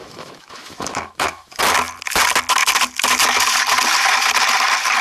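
Snow scraping and crunching against an action camera's microphone as the camera slides and tumbles through the snow in a fall, a loud rough rasp with many sharp knocks that cuts off suddenly.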